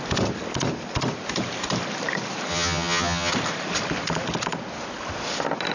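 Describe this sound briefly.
Wooden pestle pounding juniper twigs, fresh thyme, lemon and garlic in a wooden mortar.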